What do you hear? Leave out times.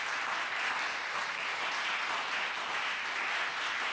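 Audience applauding.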